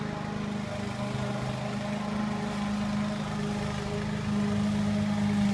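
Greenfield walk-behind lawn mower's Briggs & Stratton 850 I/C single-cylinder four-stroke engine running at a steady speed while mowing grass, getting louder over the last couple of seconds.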